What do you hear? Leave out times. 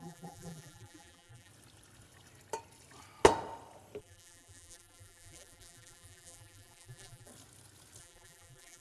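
Boiled pasta being drained.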